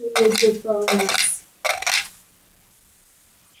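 A child's voice saying a few soft words, with sharp clicks among them, falling silent about two seconds in.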